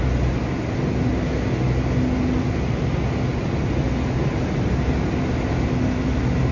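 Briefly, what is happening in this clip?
Speedboat engine running steadily at high speed, a constant drone over the rush of water churning in the wake.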